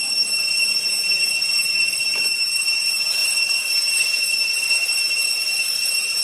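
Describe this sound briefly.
Cicadas droning in a steady, unbroken high-pitched whine.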